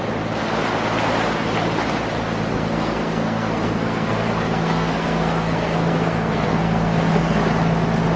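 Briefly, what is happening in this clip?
Sightseeing boat's engine running with a steady low hum over the rush of water from its wake, the hum growing a little stronger as the boat comes closer.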